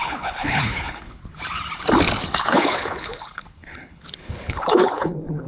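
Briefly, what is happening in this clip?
Fishing reel being cranked as a topwater lure is retrieved across calm water.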